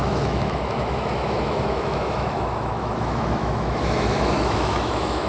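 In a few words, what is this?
highway traffic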